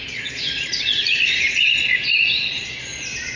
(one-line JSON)
{"title": "Beselich Niedertiefenbach, Ton - pond in forest, morning birds chorus", "date": "2010-06-03 06:00:00", "description": "pond in forest, early morning, bird chorus, distant churchbells from two villages, a plane.", "latitude": "50.45", "longitude": "8.15", "altitude": "251", "timezone": "Europe/Berlin"}